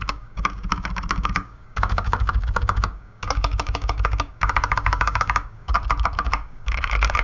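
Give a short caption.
Typing on a Royal Kludge RK100 mechanical keyboard with brown tactile switches and PBT keycaps: a fast, continuous clatter of keystrokes with short pauses between bursts.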